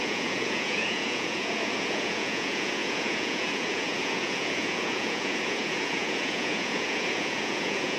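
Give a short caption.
Steady rushing of river rapids and falling water, an even roar of white water that holds at one level throughout.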